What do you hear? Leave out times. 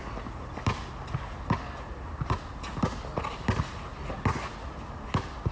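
Basketball dribbled on an outdoor hard court.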